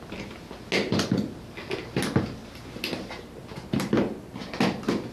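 Latches on a hard plastic rifle case snapping open one after another: a series of sharp plastic clicks and snaps.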